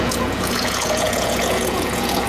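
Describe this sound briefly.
Coffee poured from a glass French press into a tall ceramic mug, a steady stream of liquid filling the mug.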